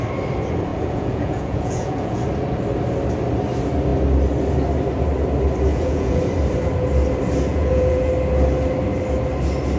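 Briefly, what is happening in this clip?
MTR M-Train electric multiple unit heard from inside a passenger car as it runs: a steady electric whine over the rumble of wheels on rail.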